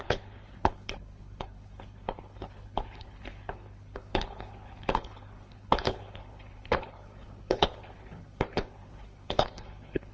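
Footsteps walking slowly through a tunnel: sharp steps on a hard floor, roughly one to two a second, with a faint steady hum beneath.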